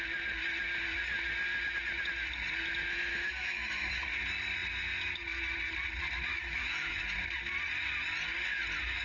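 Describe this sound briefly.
Off-road race buggy's engine running hard, its revs rising and falling as it drives along a dirt track, heard from a camera mounted on the car, with a steady rushing of wind and dirt over it.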